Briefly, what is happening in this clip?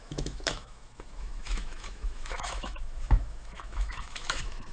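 A cardboard box of trading card packs being torn open and handled, with foil card packs rustling and crinkling as they are pulled out: irregular clicks, tears and scrapes.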